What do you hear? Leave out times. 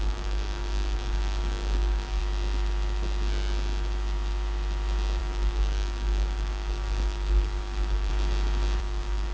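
Steady low electrical hum with a fainter, higher steady tone above it, unchanging: background noise in the recording while no one speaks.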